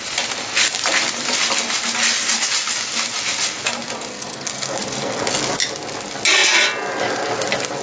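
Broth bubbling and sizzling in a steel paella pan of fideuà on the burner, while metal tongs stir seafood through it with short clicks against the pan. There is a louder burst of noise about six seconds in.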